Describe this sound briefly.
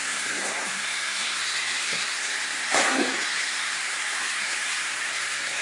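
Toy slot cars and model trains running on the layout's tracks, making a steady high whirring hiss.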